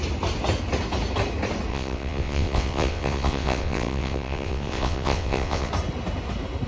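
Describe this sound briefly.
Long freight train of container flatcars rolling past, a steady low rumble with the wheels clattering over rail joints.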